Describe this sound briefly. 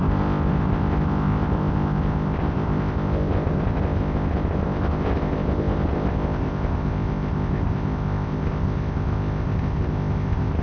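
Steady low drone of a car ferry's engines and machinery.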